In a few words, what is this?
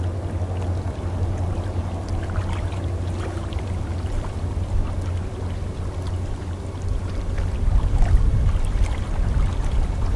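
diesel engine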